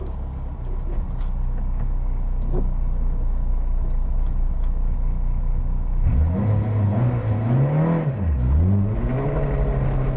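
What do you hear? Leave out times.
Renault Clio 172 Sport's 2.0-litre four-cylinder engine heard from inside the cabin.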